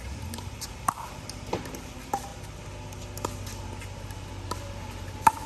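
Pickleball rally: hollow plastic ball struck by paddles and bouncing on a concrete court, a string of sharp irregular pops with a short ring, the two loudest near the end, over a steady low hum.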